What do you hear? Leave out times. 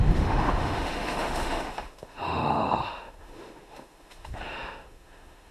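Wind rushing over the microphone, mixed with the rattle and clatter of a mountain bike riding fast down a stony trail.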